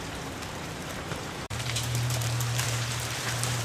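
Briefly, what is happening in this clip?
Ice falling from ice-coated trees as it thaws: a steady, rain-like clatter of many small hits.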